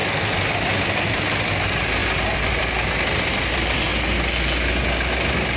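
Four-wheel paddy tractor's diesel engine running steadily.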